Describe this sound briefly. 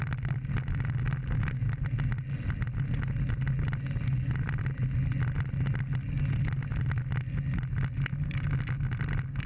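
Steady wind and road rumble picked up by a camera mounted on a road bicycle rolling along asphalt, heavy in the low end.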